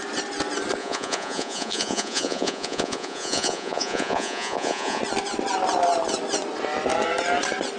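A knife whittling a thin bamboo strip: faint scraping with small scattered clicks of the blade on the wood. Faint gliding squeaky tones run underneath.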